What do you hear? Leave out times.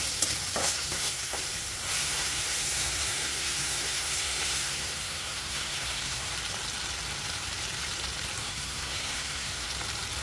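Salted hilsa fish pieces going into hot oil in a wok.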